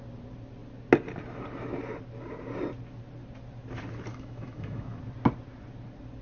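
Kitchen handling noises: a sharp knock about a second in as a ceramic plate with a glass bowl on it is set down on the countertop, then rustling and two more sharp knocks later on, over a steady low hum.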